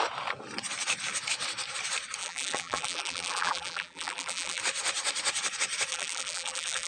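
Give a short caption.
Dry crumbled cement being scraped and scooped with a plastic bowl, poured and rubbed between the hands. The sound is a continuous gritty rasping crunch.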